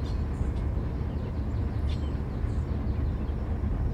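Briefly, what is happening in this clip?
Scattered bird chirps and short calls over a steady low rumble.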